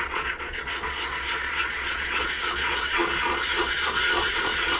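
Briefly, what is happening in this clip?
Axe edge being honed with the coarse side of a wetted hand-held sharpening stone.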